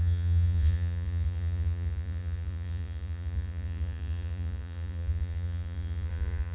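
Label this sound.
rumble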